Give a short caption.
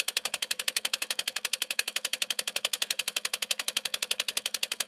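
Petter stationary engine running steadily with a rapid, even firing beat as it drives a tube-well pump by a flat belt.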